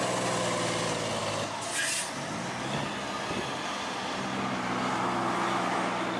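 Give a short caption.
Heavy diesel trucks passing on a highway one after another, their engine note falling in pitch as each goes by, over steady tyre and road noise.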